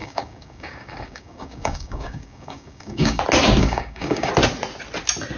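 Handling of a snap-fastened cash binder: quiet at first, then rustling and a sharp click about three and a half seconds in as its snap button is pressed shut, followed by a few smaller clicks and rustles.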